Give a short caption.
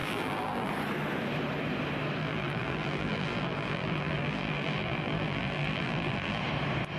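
Airbus A320's twin jet engines at low taxi power.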